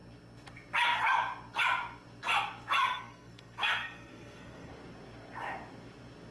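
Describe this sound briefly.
Boston Terrier puppy barking.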